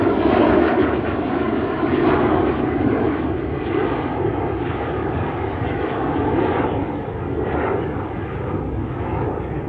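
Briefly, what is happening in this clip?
The twin turbofan engines of a Virgin Australia Boeing 737 at take-off power as it accelerates and climbs away.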